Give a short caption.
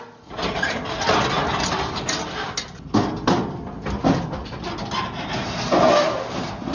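Empty steel car-hauler trailer rattling and clanking as it is towed over rough, rocky ground, with a steady run of irregular knocks and bangs from the deck, ramps and hitch.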